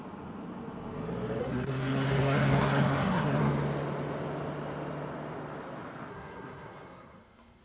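A motor vehicle driving past: the noise swells over a couple of seconds, is loudest around the middle with a steady low engine hum, then fades away shortly before the end.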